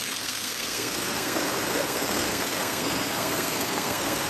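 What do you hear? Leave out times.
Water rushing over rocks in a creek and a small waterfall cascading down a rock ledge.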